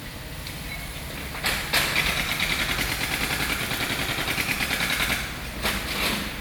安康公園, Neihu District, Taipei City - Site construction noise